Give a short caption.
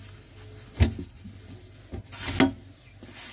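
A sponge wiping a refrigerator's glass shelf with soft rubbing strokes.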